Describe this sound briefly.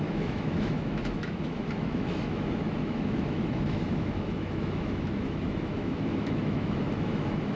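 Intercity coach driving, heard from inside the cabin: a steady low rumble of engine and road noise, with a few faint clicks and rattles.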